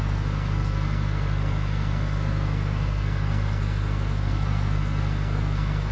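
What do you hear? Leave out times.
Boart Longyear DB100 crawler drilling rig's engine idling steadily with a low, even hum.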